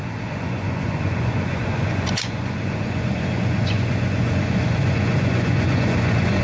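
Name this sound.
BB pistol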